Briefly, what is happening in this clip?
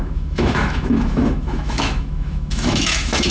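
Plastic packaging bags rustling and crinkling in irregular bursts as boxed RC helicopter parts are handled.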